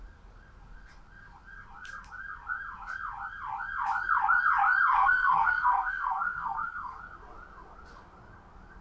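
A siren wailing in fast repeating sweeps, about three a second, growing louder to a peak midway and then fading away.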